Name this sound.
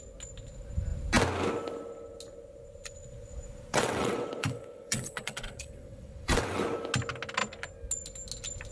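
pistol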